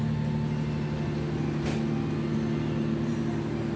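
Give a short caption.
Diesel-electric passenger train standing at a station with its diesel engines running: a steady, low, multi-toned hum.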